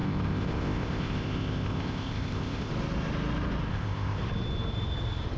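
Motorcycle engine running steadily while riding, heard from the rider's seat, with a low rumble and a rush of wind and road noise over it.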